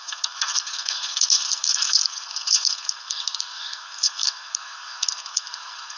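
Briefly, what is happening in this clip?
Hawfinch cracking sunflower seeds in its bill: irregular sharp clicks and cracks coming in clusters, with short pauses between.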